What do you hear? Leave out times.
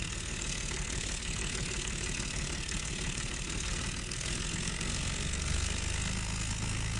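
Tractor engine running steadily.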